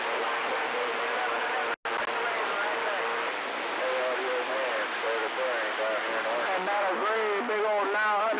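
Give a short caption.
CB radio receiver audio: a steady hiss of band static with faint, garbled distant voices talking over one another.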